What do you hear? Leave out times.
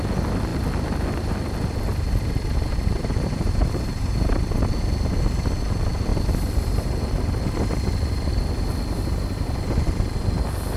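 Steady low rumble of a vehicle moving along a road, with wind buffeting the microphone and a faint steady high tone over it.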